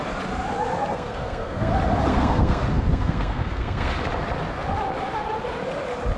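Dirt bike ridden round a dirt track: a motor whine that rises and falls with speed, under heavy wind noise on the microphone.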